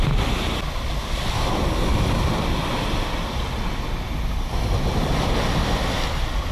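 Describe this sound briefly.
Small sea waves breaking close by on a sandy shore and washing in around rocks.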